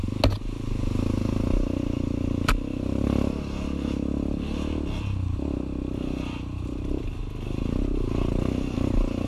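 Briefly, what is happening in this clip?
Enduro dirt-bike engine running, its revs rising and falling, with clatter and a few sharp knocks.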